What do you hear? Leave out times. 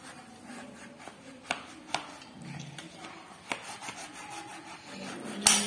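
Kitchen knife sawing and scraping through the thick rind of a pomelo.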